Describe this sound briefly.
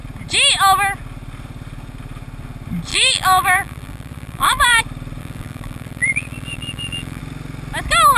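ATV engine running steadily at low speed.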